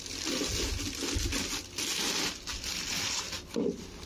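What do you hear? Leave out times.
Clear polythene packaging bags crinkling and rustling as purifier parts are unwrapped, with a few sharp knocks.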